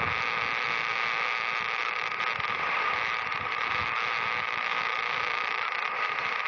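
Power line noise picked up on an HF ham radio receiver and heard through its speaker: a steady, ugly noise with a thin steady tone running through it.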